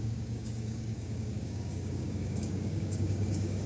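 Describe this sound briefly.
A low, steady engine drone with a hum, growing slightly louder.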